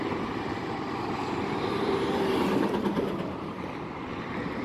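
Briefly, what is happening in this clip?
Freeway traffic: a steady rush of tyres and engines from cars and trucks, swelling several times as vehicles pass close by.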